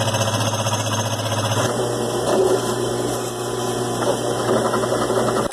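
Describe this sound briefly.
Bench drill press motor running and drilling a small hole, a steady mechanical hum and whir.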